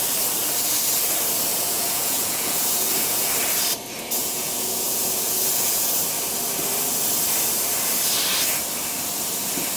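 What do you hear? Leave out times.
GSI Creos PS.770 dual-action airbrush hissing as compressed air sprays paint in fine detail passes. The steady hiss breaks off briefly several times.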